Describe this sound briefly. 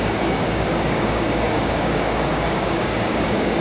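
Boeing 737-700 jet engines running at taxi power as the airliner lines up on the runway: a steady rushing engine noise over a low rumble.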